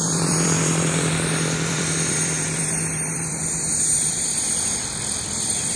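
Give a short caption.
Turbine-powered radio-controlled scale helicopter flying in to land.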